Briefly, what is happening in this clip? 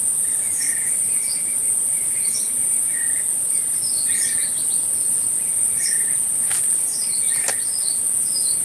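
Steady high-pitched insect drone.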